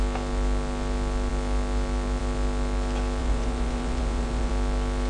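Steady electrical mains hum with a faint hiss, the background noise of the recording setup; nothing else stands out.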